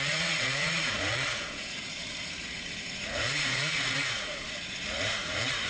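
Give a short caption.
Two-stroke chainsaw revving up and cutting into an oak trunk, its engine note dipping and recovering as it labours in the cut.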